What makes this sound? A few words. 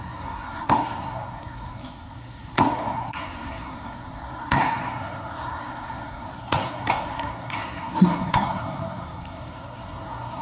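catcher's mitt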